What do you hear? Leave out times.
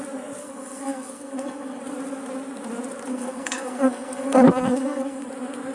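A disturbed, aggressive colony of honey bees buzzing in a steady, dense hum around an opened hive. A few sharp knocks from frames being worked in the box.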